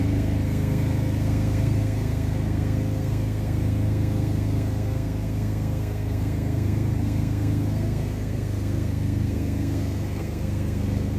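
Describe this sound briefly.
Tow boat's engine running steadily at towing speed: a deep, even drone, with a rushing noise from the wake and water.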